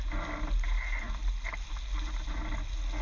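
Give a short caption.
Water rushing and splashing along a Hobie 16 catamaran's hulls as it sails, with a steady low rumble of wind on the microphone.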